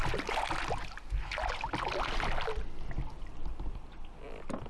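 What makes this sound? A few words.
fish splashing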